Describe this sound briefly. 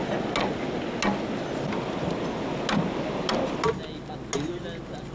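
Machete blade chopping and notching green bamboo.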